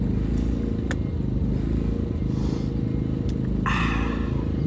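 A steady low engine hum runs throughout. About four seconds in comes a short, loud breathy gasp, an open-mouthed "aah" after a gulp of juice.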